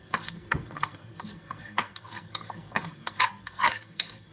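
Metal spoon stirring and scraping ice cream around a ceramic bowl, with irregular scrapes and light clinks against the bowl's sides. Two louder scrapes come about three and a half seconds in.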